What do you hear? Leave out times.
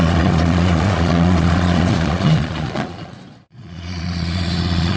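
John Deere 8410's 8.1-litre six-cylinder turbocharged diesel running steadily under load while it pulls a New Holland BigBaler 9080 large square baler through hay.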